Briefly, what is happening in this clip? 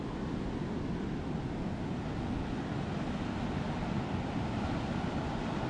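Ocean surf breaking and washing up a sandy beach, with wind noise on the microphone.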